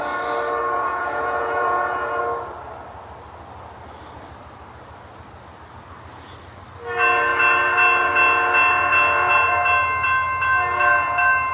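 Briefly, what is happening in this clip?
Approaching Norfolk Southern GE AC44C6M diesel locomotive's air horn sounding for a grade crossing.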